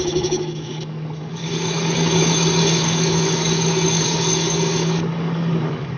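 Metal lathe boring out a steel sleeve: the cutting tool scrapes with a high-pitched ring over the lathe's steady hum. The cut pauses briefly about half a second in and resumes. It stops about four and a half seconds in, and the hum fades soon after.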